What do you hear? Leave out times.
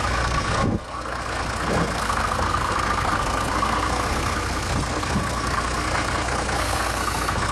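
A tractor engine running steadily at idle, as it powers a three-point-mounted backhoe attachment.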